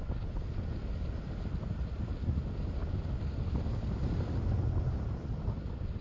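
Wind buffeting the camera microphone in paraglider flight: a steady low rumble of rushing air.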